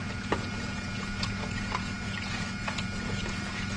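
Paint stick stirring paint and water together in a small plastic bucket: faint, irregular taps and scrapes of the stick against the bucket, over a steady low hum.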